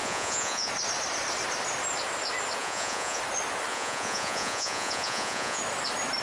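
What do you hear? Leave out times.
Small birds chirping and trilling in woodland over a steady background hiss.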